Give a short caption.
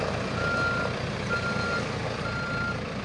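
Diesel backhoe loader engine running.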